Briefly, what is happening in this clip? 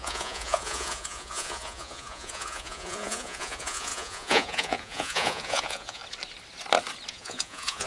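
A dog and tabby cats eating dry kibble: irregular crunching and small clicks of food against an enamel bowl and a bamboo tray. Chickens cluck in the background.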